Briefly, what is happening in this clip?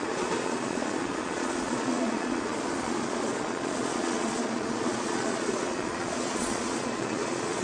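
UV flatbed printer running as it prints a large plastic sheet.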